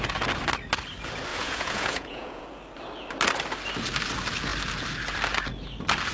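Skis scraping and clattering over stone steps and paving: a rough hiss full of rapid knocks, dropping off for about a second partway through before a hard knock.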